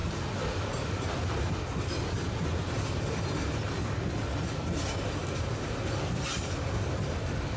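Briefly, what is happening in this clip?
Loaded coal hopper wagons of a long freight train rolling past on a curve.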